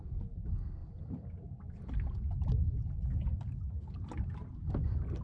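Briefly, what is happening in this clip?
Small boat sitting still on the water: a steady low rumble of wind on the microphone and water against the hull, with light clicks and knocks from handling the rod and reel.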